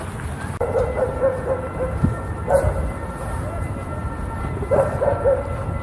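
An animal calling three times, about two seconds apart, each call a short wavering cry.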